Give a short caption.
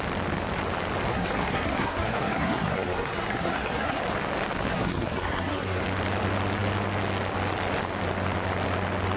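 DJI Phantom quadcopter's propellers and motors humming steadily, heard from the camera riding on the drone, over a rush of air.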